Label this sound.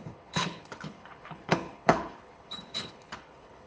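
cordless drill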